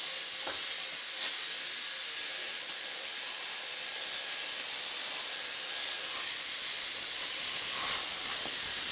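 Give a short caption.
Steady hiss of steam from a Shark Lift-Away Professional steam pocket mop (S3901) used as a handheld steamer.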